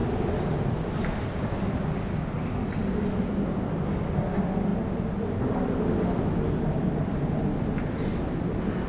Soundscapes > Indoors
Large Church Nave Ambience - Hallgrimskirkja
Sat inside Hallgrimskirkja in downtown Reykjavik for a while recording with my Tascam X6. There's shuffling, clatter, and walla with a lot of reverberation since the nave is huge with good acoustics. Some gentle compression and limiting applied.
cathedral, clamor, clatter, cough, creak, murmur, people, portacapture, resonance, reykjavik, rustle, shuffling, tascam, voices, x6